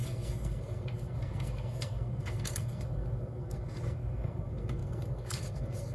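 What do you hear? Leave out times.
Trading cards being handled and shuffled: scattered light clicks and scrapes of card stock over a steady low hum.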